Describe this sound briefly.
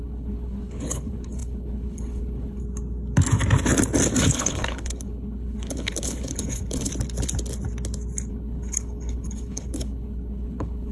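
Dry dog kibble rattling and scraping as a scoop digs into a plastic storage bin.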